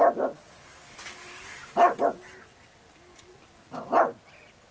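Dog barking in three short bouts of two or three quick barks each, about two seconds apart.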